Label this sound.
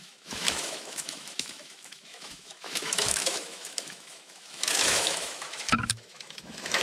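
footsteps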